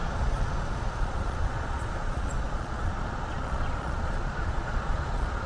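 Steady outdoor background on a nest-cam microphone: a low rumble under an even hiss, with a few faint, brief high chirps scattered through it.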